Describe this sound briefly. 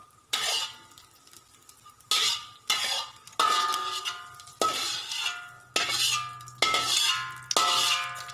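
A metal spatula scraping and clanging against a large metal wok as eggs are stir-fried and broken up in oil. The strokes come in quick, irregular strikes, many of them ringing briefly in the wok.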